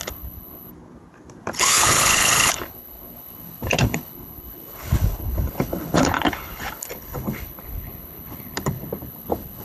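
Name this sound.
power drill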